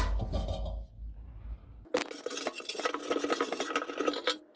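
Scrubbing and scraping inside a removed metal car fuel tank, clinking and rattling with a hollow ring from the tank, as old-fuel grime is scrubbed loose. It pauses for about a second early on and then resumes busily about two seconds in.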